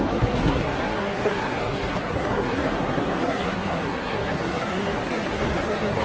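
Choppy sea water washing steadily, an even hiss with no single wave standing out.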